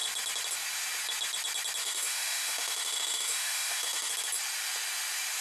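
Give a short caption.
Hand hammer striking red-hot iron on an anvil, the work held in a holed bolster block, while forging a wagon brake iron.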